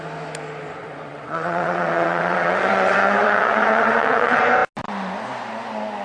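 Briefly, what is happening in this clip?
Rally car engines running at high revs as cars pass on a special stage: one fades as it moves away.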